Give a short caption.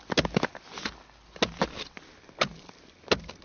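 Small hatchet chopping through a thin layer of ice over a water hole: about ten sharp chopping strikes, irregularly spaced.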